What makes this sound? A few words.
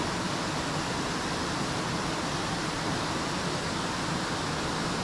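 waterfall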